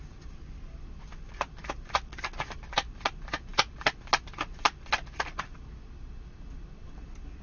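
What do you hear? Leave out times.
Tarot deck being shuffled by hand.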